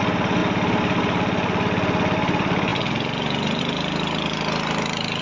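A small boat's engine running steadily. Its note changes about two and a half seconds in, with more hiss higher up.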